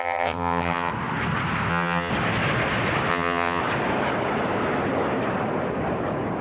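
Formation of BAE Hawk jet trainers flying past low, a steady jet-engine rush that builds over the first second and holds. A short loud burst of a different sound cuts off about half a second in.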